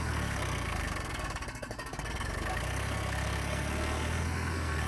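Eicher 480 tractor's diesel engine running steadily while the tractor is stuck in deep mud, with a brief dip in level about two seconds in.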